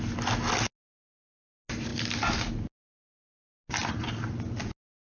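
Handling of a cardboard trading-card box and its plastic-cased cards: a few soft knocks and clicks with light rustling. The sound cuts in for about a second every two seconds, with dead silence between.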